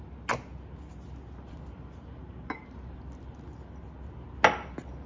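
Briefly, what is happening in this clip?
Kitchenware knocking against a bowl while a flour dough is mixed: scattered light clicks and taps, with two louder knocks.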